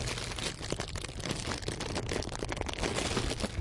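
A thin plastic food wrapper being handled and crumpled by hand: a continuous rustle of crinkling plastic packed with small crackles.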